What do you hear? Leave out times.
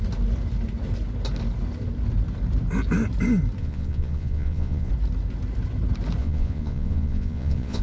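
Camper van driving down a dirt track: a steady low rumble of engine and tyres on the rough surface, with occasional knocks.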